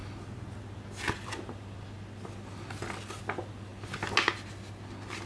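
Paper rustling and crackling as a glossy printed booklet is opened and its pages turned by gloved hands: a handful of short crackles, the loudest about three quarters of the way through, over a steady low hum.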